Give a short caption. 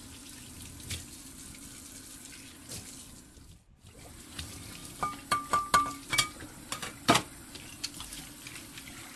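Small plastic toy-kitchen parts clicking and tapping as they are fitted and pressed into place.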